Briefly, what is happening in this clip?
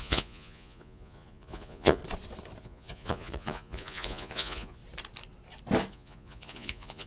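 Cardboard trading-card box being opened by hand and the black pack inside handled: a run of short rustles, scrapes and crinkles.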